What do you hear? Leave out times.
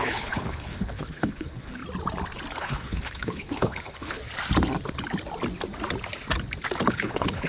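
Plastic kayak being paddled: water splashing and sloshing around the hull and paddle.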